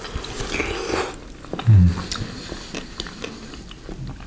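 Close-up mouth sounds of people biting into and chewing juicy melon, with scattered small wet clicks. A short low thump about two seconds in is the loudest sound.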